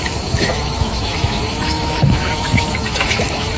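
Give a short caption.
Double-bladed kayak paddle dipping into calm water: a handful of short, soft splashes at irregular intervals, a few of them louder.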